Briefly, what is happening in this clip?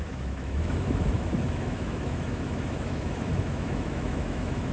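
Boat engine running steadily while under way, mixed with wind buffeting the microphone and water rushing past the hull, the rumble swelling and easing in gusts.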